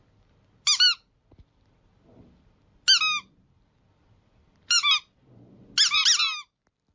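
Squeaky plush chick toy being squeezed by hand, giving about six short, high-pitched squeaks a second or two apart, each rising and falling in pitch.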